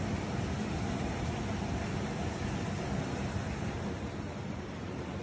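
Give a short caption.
ZJ-2500 can-sterilizing tunnel machine running.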